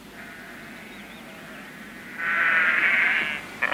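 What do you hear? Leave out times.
A flock of sheep bleating, many calls one after another and overlapping.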